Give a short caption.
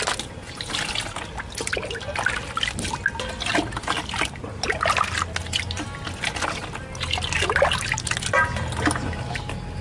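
A metal ladle scooping liquid and pouring it back into a plastic bucket, again and again, with irregular splashes and trickles.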